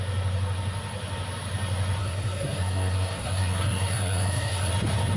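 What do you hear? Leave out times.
Twin WDG-4D diesel-electric locomotives, with EMD two-stroke diesel engines, approaching at the head of a freight train: a steady low engine drone growing steadily louder.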